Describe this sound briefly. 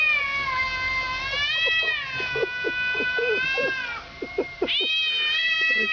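A cat yowling in two long, drawn-out calls.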